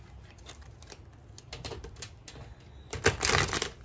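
Tarot cards being handled: a run of light, rapid clicks as cards are thumbed through the deck, with a louder rush of card noise about three seconds in that lasts under a second.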